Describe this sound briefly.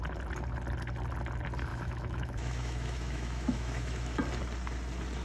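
Soup bubbling and sizzling in an enamelled cast-iron pot while a wooden spoon stirs it, over a steady low hum.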